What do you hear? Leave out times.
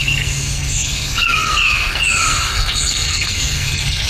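Several birds singing in the early-morning chorus, with many short, falling notes repeating throughout over a faint low rumble.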